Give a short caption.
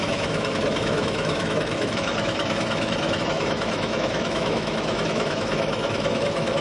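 Steady workshop machine noise, a constant mechanical running sound with an even hum that carries on without a break.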